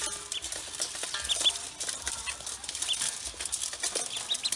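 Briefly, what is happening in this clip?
Ducklings peeping and pecking at grain in an aluminium bowl, with many small clicks of their bills against the metal.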